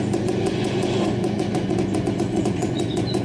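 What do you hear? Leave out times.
Old motorcycle with a sidecar, its engine running throughout.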